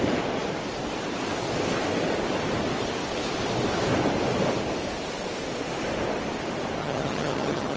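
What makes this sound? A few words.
ocean waves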